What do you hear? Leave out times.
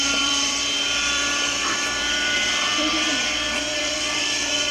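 The two-stroke glow engine of a radio-controlled model helicopter in flight, an O.S. 61 WC in a Kyosho Caliber 60 prototype. It runs as a steady whine of several tones whose pitch wavers slightly as the helicopter manoeuvres.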